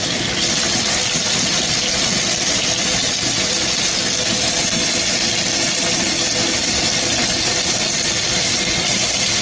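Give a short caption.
Kitchen faucet running steadily into a stainless steel sink, the stream splashing over a paintbrush held under it.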